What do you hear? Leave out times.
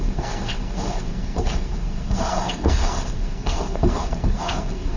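Paintbrush stroking paint onto a canvas.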